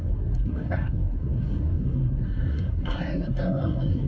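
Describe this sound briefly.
Steady low road and engine rumble heard inside the cabin of a moving car.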